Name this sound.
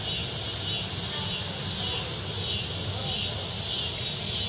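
insects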